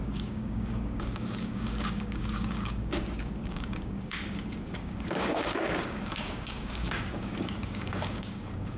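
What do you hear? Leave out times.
Paper and plastic handling noise as a sheet of 8x10 instant-film positive paper is pushed and straightened in a Polaroid film holder: scattered rustles, crinkles and light clicks.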